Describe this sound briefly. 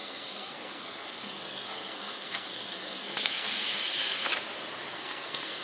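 CTP platesetter running, a steady hissing noise that shifts in level in stages.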